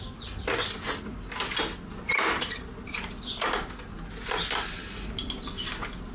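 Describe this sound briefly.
Irregular clicks, taps and a few short scrapes of hand work on a drum vacuum cleaner's motor head: a screwdriver working the wire terminal block, and plastic housing parts being handled and pressed into place.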